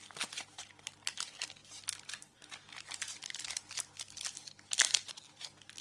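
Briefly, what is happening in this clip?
A Panini sticker packet's wrapper being torn open by hand.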